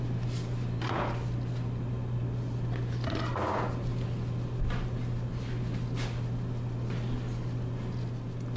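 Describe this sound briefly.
A few brief knocks and rattles of seasoning containers being handled.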